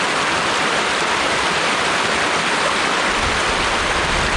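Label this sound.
stream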